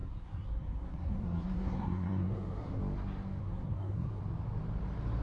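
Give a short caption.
Honda PCX 160 scooter's single-cylinder engine running while riding through slow city traffic, with rumble from wind on the microphone.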